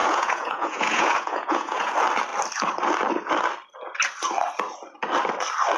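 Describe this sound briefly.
Close-miked chewing of crushed ice mixed with milk powder: dense, crackly crunches one after another.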